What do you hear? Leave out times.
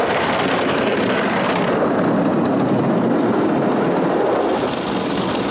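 Automatic car-wash brushes and water spray working over the car, heard from inside the cabin.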